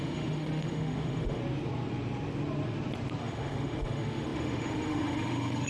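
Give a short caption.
Street traffic: car engines running and passing in a steady low hum.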